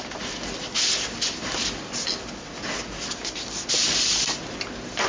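Paper rustling and scraping as a print is slid out of a large paper envelope: a few short scrapes, then a longer slide about four seconds in, and a sharp crisp rustle near the end.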